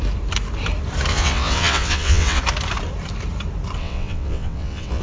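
Steady low rumble inside a car's cabin as the car moves slowly, with a swell of rushing hiss about a second in and a low thump a little after two seconds. Faint clicks come from the phone being handled.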